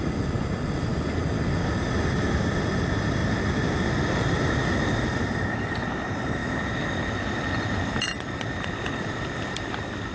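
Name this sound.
gas stove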